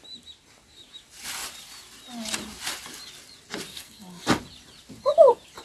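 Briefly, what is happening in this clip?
Chickens clucking around a bamboo coop.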